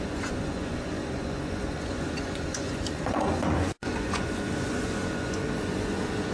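Steady hum of running lab equipment, with a couple of loud knocks of tubes or caps being handled on the bench about three seconds in, then the sound cutting out for an instant.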